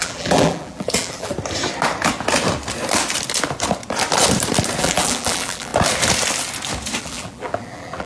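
A 2020 Donruss Football trading-card blaster box being unwrapped and opened by hand: irregular crinkling and tearing of its wrap and cardboard, with a few sharper crackles, dying away near the end.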